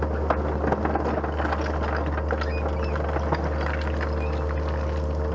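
Compact loader's engine running steadily under load, with frequent knocks and clatter of dirt and stones against the steel bucket as it grades soil.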